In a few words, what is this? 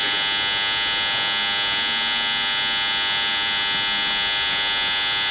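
electrical hum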